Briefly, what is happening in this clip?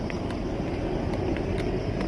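Steady high-pitched insect chorus with a fast pulsing trill, over a faint outdoor background with scattered small clicks.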